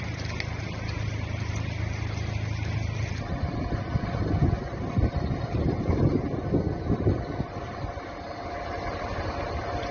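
A vehicle engine running steadily outdoors with a low hum and a few faint crackles. After a cut about three and a half seconds in, an engine runs with a steady whine while gusts of wind buffet the microphone.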